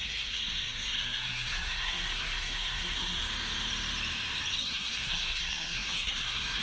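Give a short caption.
Go-kart at racing speed heard from onboard.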